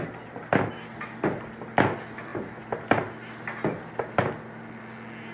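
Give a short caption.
Coal forge fire burning with a steady hum and hiss while the iron heats.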